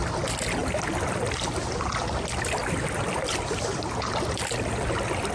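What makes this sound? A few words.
kayak paddle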